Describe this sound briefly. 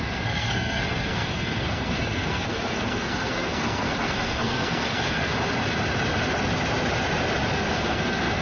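A loaded container freight train rolling past, its wagons clattering steadily over the rails, with a steady high whistle running through it.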